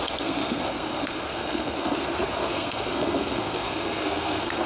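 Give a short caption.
Brook water running steadily.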